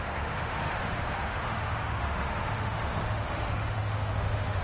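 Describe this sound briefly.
Steady roar of interstate highway traffic, tyres and engines blending into one continuous noise.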